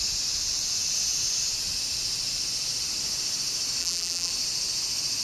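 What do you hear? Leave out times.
Steady, high-pitched chorus of insects such as crickets, trilling without a break.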